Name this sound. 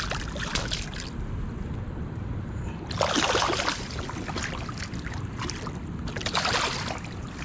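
river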